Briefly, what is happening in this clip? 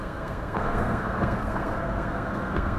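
Car driving on the road, heard from inside the cabin by the dashcam.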